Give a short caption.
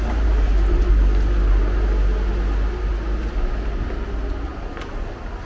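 City street traffic: car engines running close by in a narrow street, with a heavy low rumble that swells and fades.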